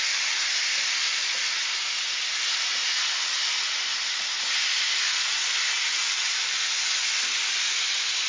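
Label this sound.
frying food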